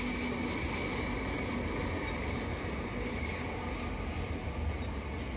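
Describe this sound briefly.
Electric commuter train running away down the line, its noise fading steadily.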